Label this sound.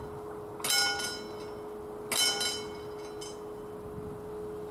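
crossing bell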